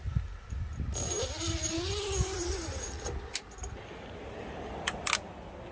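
Zippered mesh insect screen handled by hand: a zipper is pulled for about two seconds with a rasping sound, then a few sharp clicks as a magnetic mesh screen is pressed onto the van's steel window frame, over a low rumble on the microphone.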